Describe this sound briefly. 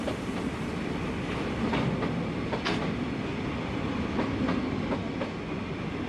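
A train of empty open freight wagons rolling past: a steady rumble and rattle of steel wheels on the rails, with occasional sharp clicks and knocks.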